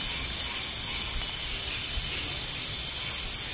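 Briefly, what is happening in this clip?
Night insects.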